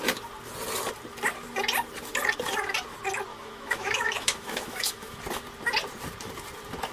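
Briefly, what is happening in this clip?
A large cardboard shipping box being opened by hand: packing tape pulled off, flaps folded back and the inner box dragged out, making irregular scrapes, rustles and brief squeaks of cardboard rubbing on cardboard.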